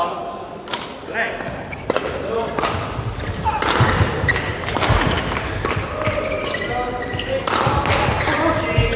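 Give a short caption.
Badminton play.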